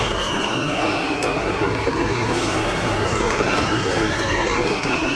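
Prague metro train's electric traction motors whining over the rumble of the platform: a whine that falls in pitch over the first half as a train slows, then another whine rising steadily in pitch through the second half as a train accelerates.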